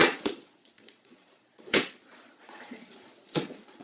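A letter opener jabbing and tearing into a cardboard package, giving a few sharp crunching rips with rustling of the cardboard between. The loudest rips come right at the start and about two seconds in.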